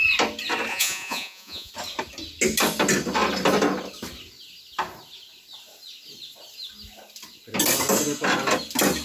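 Chickens clucking in irregular runs, with a few light clicks and knocks between them.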